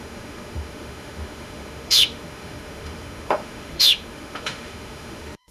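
Young hand-raised sparrow chirping: a few short, high chirps, the two loudest about two seconds apart, over a steady hiss from the old VHS tape.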